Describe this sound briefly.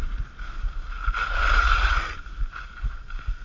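Wind buffeting an action camera's microphone during a downhill ski run, with the skis hissing and scraping over the snow.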